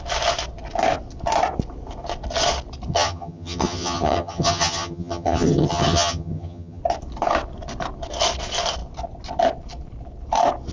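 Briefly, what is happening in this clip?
Staffordshire bull terrier eating dry kibble from a stainless steel bowl.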